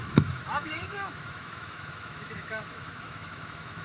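Yamaha YBR-G single-cylinder motorcycle engine idling steadily while stopped, with two sharp knocks right at the start and faint voices in the background.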